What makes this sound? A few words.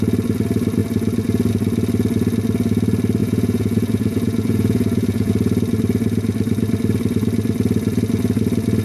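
motorcycle engine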